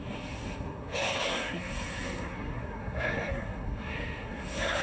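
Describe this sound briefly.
Breaths close to the microphone.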